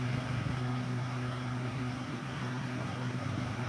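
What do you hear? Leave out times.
Asphalt distributor truck's diesel engine running, under a steady hiss from its rear spray bar spraying hot asphalt binder.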